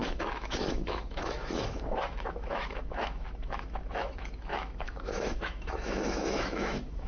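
Close-miked eating of enoki mushrooms in chili oil: slurping the strands and chewing them with many short, wet, crunchy smacks, several a second, and a longer slurp about six seconds in.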